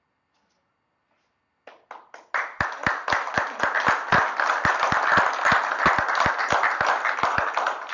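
A small audience applauding. A few scattered claps come in about two seconds in, build at once into steady clapping, and taper off near the end.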